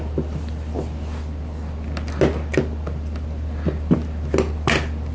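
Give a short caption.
A plastic baby bottle knocking and clicking against a high chair's plastic tray as a baby handles it: a string of scattered light knocks.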